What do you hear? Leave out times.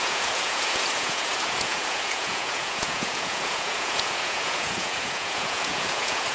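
Steady rain falling, an even hiss with the odd nearer drop ticking.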